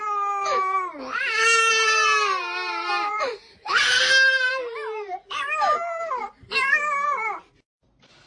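Baby crying hard in about five long wails, the last cutting off shortly before the end.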